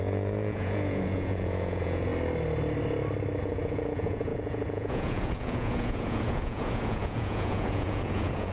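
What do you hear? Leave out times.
Motorcycle engine heard from the bike's onboard camera, its pitch rising and falling as it revs and changes speed in city riding, with road and wind noise.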